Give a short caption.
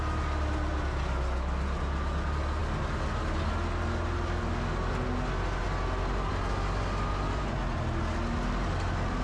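Universal 650 tractor's diesel engine running steadily under load while pulling a disc harrow, heard from inside the cab.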